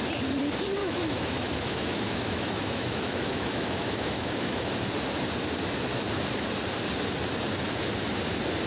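A steady, even rushing noise with no rhythm or change, like running water on a hillside. A person murmurs briefly about half a second in.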